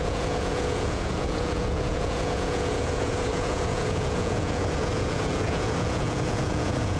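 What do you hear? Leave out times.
Motorboat engine running at a steady pitch, under a constant rush of water.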